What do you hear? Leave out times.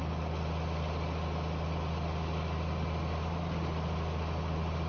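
Ford 8830 tractor's six-cylinder turbo diesel running steadily under load while pulling a working Claas round baler.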